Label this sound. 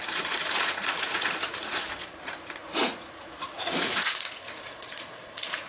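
plastic bag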